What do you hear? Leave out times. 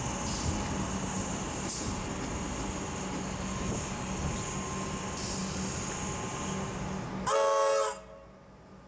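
Comeng electric suburban train running into the platform, with high-pitched wheel squeal over the running noise as it slows.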